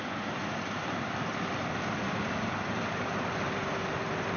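WD102PRO rice combine harvester running steadily as it cuts and threshes rice: a dense, even machine noise with a faint high steady whine.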